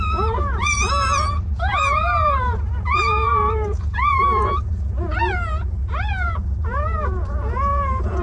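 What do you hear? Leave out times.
Newborn puppies crying.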